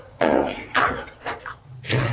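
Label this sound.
handling noise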